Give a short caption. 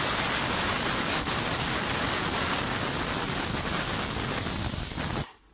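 Stovetop pressure cooker whistling.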